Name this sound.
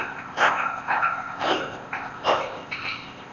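metal clank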